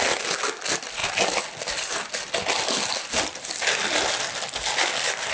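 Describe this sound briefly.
Sheet of baking paper crinkling and rustling continuously as it is handled and pulled out from under a freshly baked crusty round loaf.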